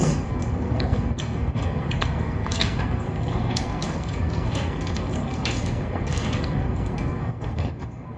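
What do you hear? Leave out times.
Close-miked eating of clams: wet chewing and slurping with frequent sharp clicks of shells and utensils against the dish.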